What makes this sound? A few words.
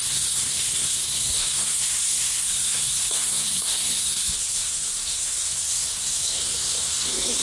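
frying food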